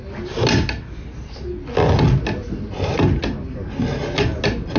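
Long lever knife hinged to a clog maker's bench slicing and paring wet, freshly carved wood by hand: a series of sharp slicing strokes about one every second and a bit, with lighter, shorter cuts near the end.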